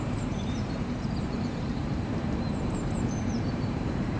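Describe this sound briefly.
Steady low background noise from Stroud Brewery's plant, with a few faint high bird chirps over it.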